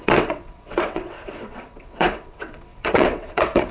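A handful of light knocks and clicks as a hand-held RC rock racer truck is shifted and set down on a tabletop beside another RC crawler. The sharpest knock comes about a third of a second in, and a quick cluster of clicks follows near the end.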